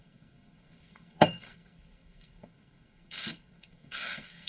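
A sharp metal click about one and a half seconds in, then two short hisses of WD-40 aerosol spray, the second one longer.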